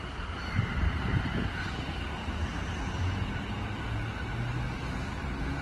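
JR East E233 series electric train pulling away from the platform and receding, its traction motors and wheels running as it gathers speed, with a faint motor whine over a low rumble.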